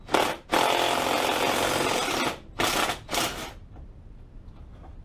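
Cordless impact wrench run in four bursts, a short one, a long one of nearly two seconds, then two short ones, spinning a 9/16 castellated nut off a motor mount bolt.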